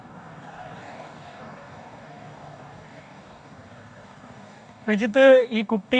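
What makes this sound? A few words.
outdoor ambience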